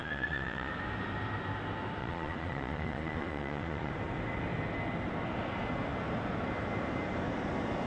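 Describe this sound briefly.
Boeing 737-900ER's twin CFM56-7B turbofan engines spooling up to takeoff thrust.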